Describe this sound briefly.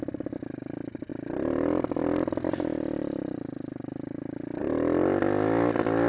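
Small dirt bike's engine revved hard and dropping back, again and again, as the front wheel is popped up for wheelies. Scattered knocks and clatter from the bike come through between the revs.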